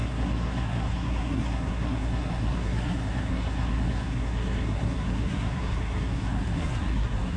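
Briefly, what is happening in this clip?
Semi-truck cab interior while driving: a steady low engine and road drone that holds even throughout.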